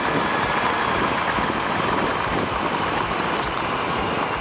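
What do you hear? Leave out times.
Honda CB400 Super Four's inline-four engine running steadily on the move, under a steady rush of wind and road noise. The engine note drifts only slightly in pitch.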